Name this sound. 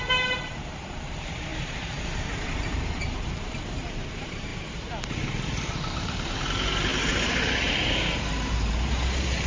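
car horn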